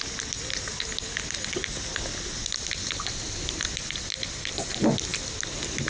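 Mustard seeds and urad dal spluttering in a spoonful of hot oil in a small tempering ladle: rapid, irregular sharp pops over a faint sizzle, the sign that the oil is hot enough and the tempering is ready to pour.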